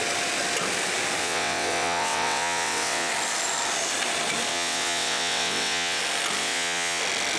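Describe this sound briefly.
Durkopp Adler 971-01 automatic cuff sewing unit running: a steady, dense mechanical clatter and hum from the sewing head and template mechanism as cuffs are run-stitched and trimmed.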